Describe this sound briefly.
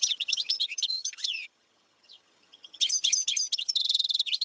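European goldfinch singing in phrases of rapid, high twittering notes. There are five phrases with short pauses between them.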